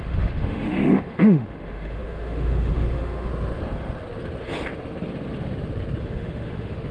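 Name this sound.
scooter engine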